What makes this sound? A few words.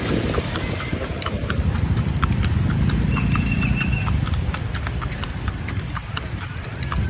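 horse hooves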